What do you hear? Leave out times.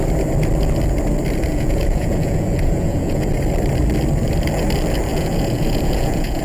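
Car driving at speed, heard from inside the cabin: a loud, steady low rumble of engine and road noise.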